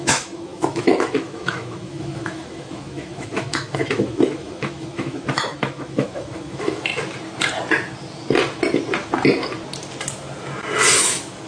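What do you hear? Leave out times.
Close-miked eating: bites of a chocolate-coated ice cream bar dripping with melted chocolate, with many short crunches and wet mouth sounds.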